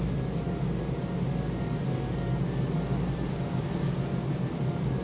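A boat's engine running with a steady low rumble, under wind and rough-sea noise.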